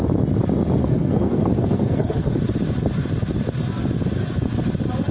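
Computer cooler fan running inside a homemade styrofoam egg incubator, heard as a steady low whooshing rumble of moving air.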